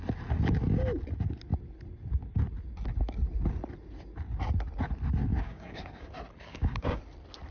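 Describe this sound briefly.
A beaver nosing and rubbing right against the microphone: fur brushing and irregular thumps and clicks.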